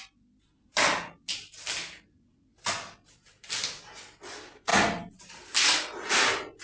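Wet mortar, laced with plaster of Paris, being slapped and pressed with a trowel onto the underside of a brick lintel. About a dozen short, irregular splats and scrapes come with brief pauses between them.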